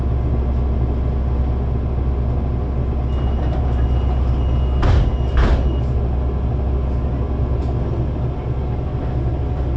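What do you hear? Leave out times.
Solaris Urbino 18 IV articulated bus, DAF diesel engine with Voith Diwa 6 automatic gearbox, idling steadily.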